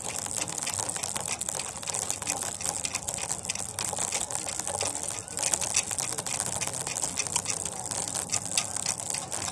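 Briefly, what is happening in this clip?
Pulley of a homemade cable winch running along its steel wire cable under load: a steady, dense crackling rattle with a constant high hiss.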